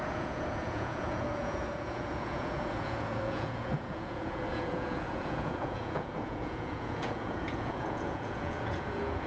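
Osaka Metro 25 series subway train running, heard from inside the car: a steady rumble of wheels on rail, a few sharp rail clicks, and a tone that slowly falls in pitch.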